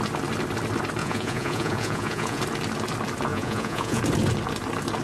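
Pot of paksiw na pompano (pompano fish stewing in oil and seasoning) simmering, with a steady fine bubbling and crackling. A single knock about four and a half seconds in.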